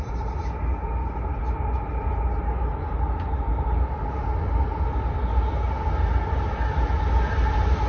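CSX freight train's GE diesel locomotives approaching, a steady low rumble slowly growing louder. A high thin whine comes in about two and a half seconds in and holds.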